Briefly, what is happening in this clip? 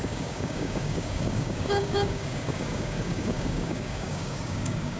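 Steady low rumble of road traffic heard from inside a moving car.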